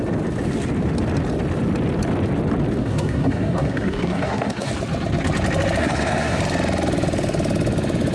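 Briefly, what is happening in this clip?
Small fishing boat's engine running steadily, mixed with wind and sea noise.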